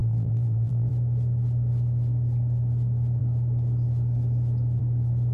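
Shaving brush working lather over three-day stubble, a soft scratchy brushing repeated several times a second, over a steady low hum.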